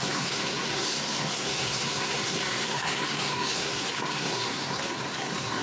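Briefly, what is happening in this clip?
Salmon fillet and sliced garlic sizzling steadily in hot oil in a frying pan, with a spatula turning the fish and a few sharp clicks against the pan.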